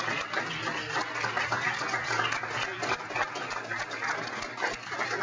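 Audience applauding steadily with dense clapping, mixed with some voices.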